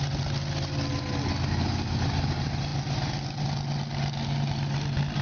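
Monster truck engine running loud and steady at low throttle as the truck rolls slowly past, without revving.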